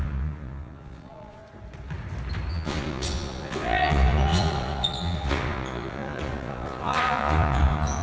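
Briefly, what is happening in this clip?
A basketball bouncing on a hardwood gym floor with repeated sharp impacts, mixed with players' footsteps and shouts during play.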